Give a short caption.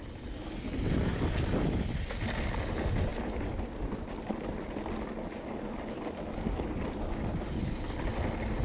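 Trek Remedy mountain bike rolling fast over a dirt trail and bare sandstone: a steady rush of wind on the action camera's microphone and tyre noise, with a few sharp knocks from the bike over bumps.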